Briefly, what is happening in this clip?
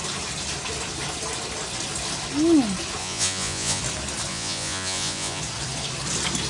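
Metal trowel blade digging and scraping into damp garden soil, with scattered small clicks and crumbling grit.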